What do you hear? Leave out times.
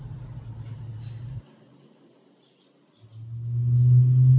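Birds chirp in short, scattered calls over a low, steady hum.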